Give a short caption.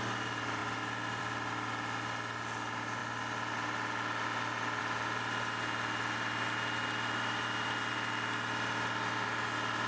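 Scrapyard machinery, a grapple crane and a car baler, running steadily: an even engine drone with several held tones and no crunching or impacts.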